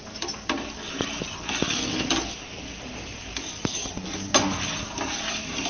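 Spoon stirring a thin sago mixture in a steel pot, with scattered light clicks and scrapes of the utensil against the metal.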